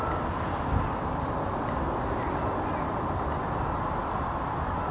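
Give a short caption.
Steady outdoor background noise with faint, distant bird calls now and then.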